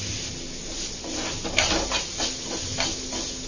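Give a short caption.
Finger millet (ragi) grains roasting in a steel kadai, giving a steady high sizzling hiss. A spoon stirs and scrapes the grains against the pan now and then.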